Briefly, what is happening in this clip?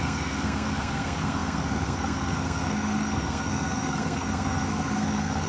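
Bottle flame-treating machine running: a steady motor hum and whine from its conveyor and spinning bottle holders over the hiss of its gas burners.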